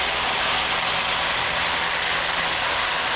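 Greenhouse ventilation fan running steadily: an even rushing noise with a faint low hum under it.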